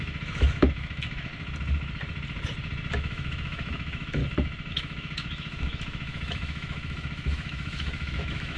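A small engine running steadily with a fast, even chugging pulse. A few sharp clicks and knocks sound over it.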